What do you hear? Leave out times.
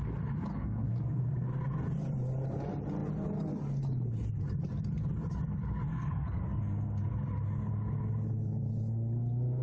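2013 Ford Focus SE's four-cylinder engine with an aftermarket 2.5-inch catback exhaust, heard from inside the cabin while it is driven hard through an autocross course.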